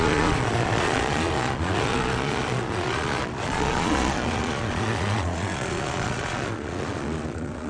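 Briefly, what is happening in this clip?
Several monster trucks' supercharged V8 engines running and revving over and over, the pitch climbing and dropping with each rev.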